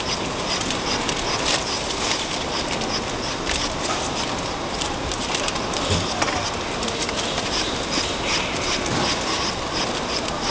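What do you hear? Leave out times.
Quick, irregular scraping strokes of a small hand blade peeling the skin off an unripe green mango, over a steady background din.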